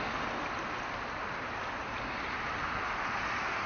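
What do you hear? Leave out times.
Steady wash of sea water and wind, with a low hum underneath.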